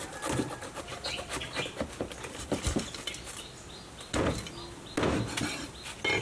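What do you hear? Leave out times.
Snakehead fish being washed in a steel bowl of water, splashing.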